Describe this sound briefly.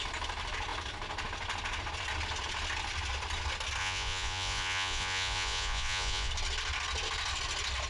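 Mine-train roller coaster running along its track.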